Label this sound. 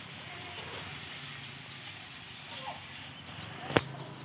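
outdoor ambience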